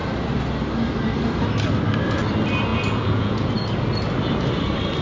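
Steady street ambience of passing traffic with background voices, and a few short clicks.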